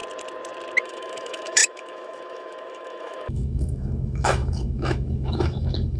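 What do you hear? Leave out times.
Close-up eating sounds: crunching, biting and chewing of fried fish and rice eaten by hand, with quick crackles and clicks of fingers working the food.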